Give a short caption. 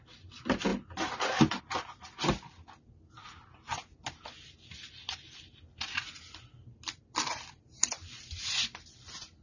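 Crinkling and rustling of a thin plastic card sleeve and a rigid plastic top loader handled in gloved hands as a trading card is slid into them, in irregular short bursts with a few sharp clicks.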